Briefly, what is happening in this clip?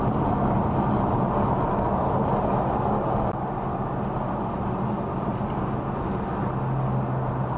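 Dodge Charger Scat Pack's 6.4-litre V8 running steadily at cruising speed, a constant low drone mixed with road and tyre noise.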